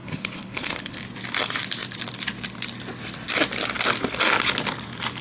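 The foil wrapper of a Panini Contenders basketball card pack being torn open and crinkled by hand. It gives a run of irregular crinkling rustles from about half a second in, loudest near the end.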